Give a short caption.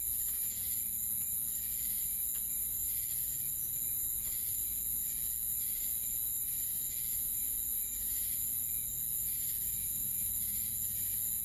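Night-time insect chorus from an added ambience track.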